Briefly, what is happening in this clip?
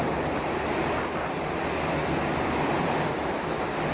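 Steady roar of wind and road noise on the open top deck of a bus driving through a road tunnel.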